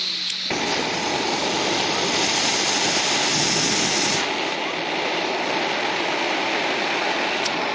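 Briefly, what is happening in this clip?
Jetboil gas canister stove: gas hisses loudly as the valve is opened.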